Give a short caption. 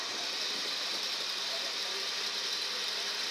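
A ferry's engine running steadily, heard from on board on the passenger deck, with a constant noise that neither rises nor falls.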